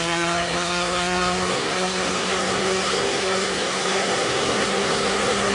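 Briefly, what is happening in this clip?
Ford Escort's engine held at high revs in a tyre-smoking burnout.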